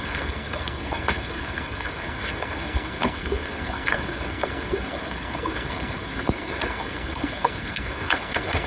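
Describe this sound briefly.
Sharp clicks and taps of split bamboo strips knocking together as they are fitted into a handmade bamboo fish trap.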